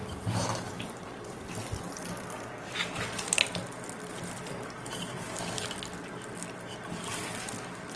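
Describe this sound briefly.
A bare hand squishing and kneading chicken wings in a thick wet gram-flour and cornflour marinade in a stainless steel bowl: irregular wet squelches with a few sharper clicks.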